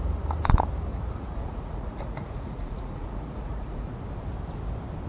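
Low, steady outdoor rumble from wind or handling noise on the microphone, with a short knock about half a second in and a few faint clicks after it.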